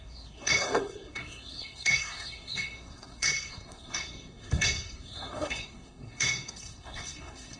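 A hammer striking metal in a steady rhythm: six ringing blows, about one every second and a half, with lighter clinks between them.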